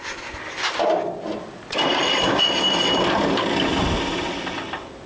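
Aerosol can of starting fluid hissing as it is sprayed into an old grader engine to prime it for a start: a short spray, then a longer one of about three seconds carrying a thin high whistle.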